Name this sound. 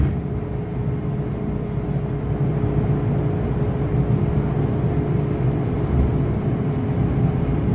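subway train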